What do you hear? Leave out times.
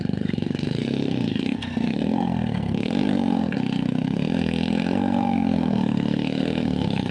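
Single-cylinder engine of a TVS Apache RTR motorcycle running under load as the bike climbs a loose rocky slope.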